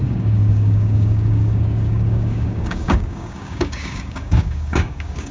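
Car engine and road hum heard from inside the cabin, steady, then easing off about two and a half seconds in as the car slows. Three sharp knocks follow near the end.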